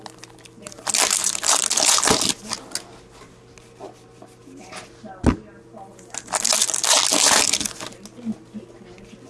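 Foil Upper Deck hockey card pack wrappers being torn open and crinkled by hand, in two bursts a few seconds apart, with a single sharp click between them.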